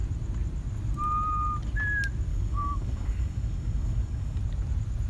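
Three short whistled notes over a low, steady room rumble: a held note of about half a second, a slightly higher, shorter note, then a brief lower one.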